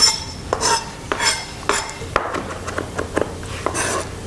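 Chef's knife finely chopping chilli and garlic on a plastic cutting board: uneven knocks of the blade against the board, about two a second.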